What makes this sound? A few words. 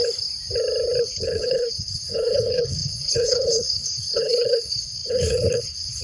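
animal call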